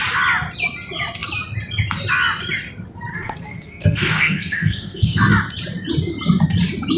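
Birds calling: house crows giving short harsh caws among a busy mix of quick chirping notes, with a run of rapid repeated calls in the middle.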